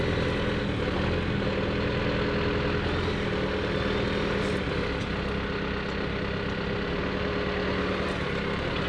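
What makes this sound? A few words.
tractor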